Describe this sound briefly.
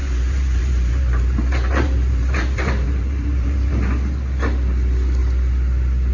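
Hitachi Zaxis 110 excavator's diesel engine running steadily as a low drone.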